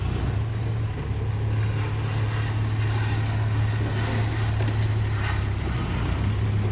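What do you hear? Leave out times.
Kubota mini excavator's diesel engine running steadily as the machine tracks down off a trailer.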